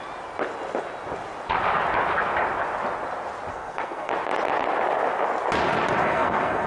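Aerial fireworks bursting overhead: a string of sharp bangs with crackling between them, a quick cluster of reports about halfway through and the loudest bangs near the end.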